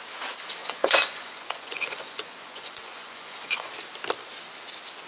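Small metal pressure washer pump parts clinking as they are handled on a workbench: one sharp clink about half a second in, then a few lighter ticks and taps.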